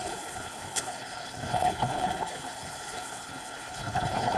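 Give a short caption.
Underwater sound at a ship's propeller.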